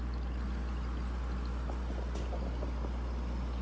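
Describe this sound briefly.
Aquarium filter running: water pouring and trickling steadily into the tank over a constant low motor hum.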